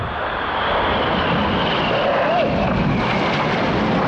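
Military jet passing in a flying display: loud jet engine noise that builds in the first second, with a high whine sliding slowly down in pitch as it goes by.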